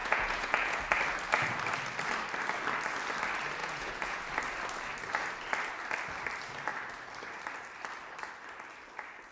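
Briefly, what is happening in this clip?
Audience applause in a concert hall that starts suddenly and holds steady.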